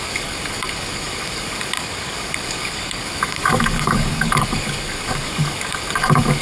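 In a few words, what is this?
sparrow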